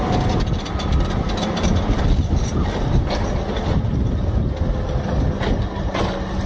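Crawler bulldozer's diesel engine running and its steel tracks clanking as it goes down a steep slope of loose rock, with rocks cracking and rattling under it.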